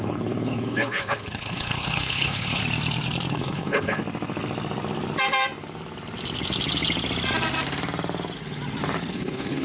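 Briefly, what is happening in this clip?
Decorated trucks driving out one after another, their engines revving up in rising pulls, with short horn toots sounding repeatedly throughout.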